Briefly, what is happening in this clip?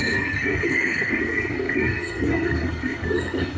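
JCB backhoe loader's diesel engine and hydraulics working as it dumps soil into a tipper truck and turns back toward the pile.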